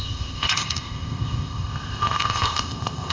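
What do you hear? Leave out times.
Outdoor ambience.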